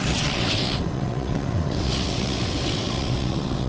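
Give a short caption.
Rustling and rubbing on the phone's microphone as it is handled and covered, with a few sharp clicks, over a steady low hum.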